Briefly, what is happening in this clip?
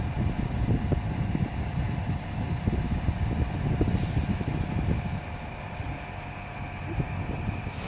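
Large diesel tractor engines running in cut-together clips.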